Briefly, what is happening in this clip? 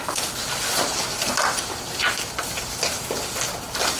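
Paper rustling and shuffling on a meeting table, with irregular light clicks and knocks.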